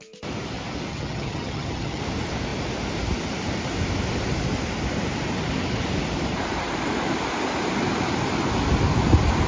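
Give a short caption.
Surf breaking and washing up a sandy beach in a steady rush.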